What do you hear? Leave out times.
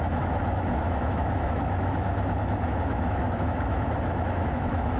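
410 sprint car's methanol-burning V8 running steadily at a low pace, heard from the cockpit, with the engines of the other sprint cars around it rolling along in formation on the pace laps.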